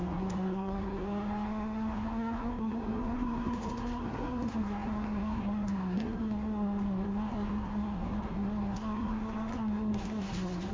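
Peugeot 106 rally car's four-cylinder engine heard from inside the cabin, running hard at high, fairly steady revs, with brief dips in pitch a few times.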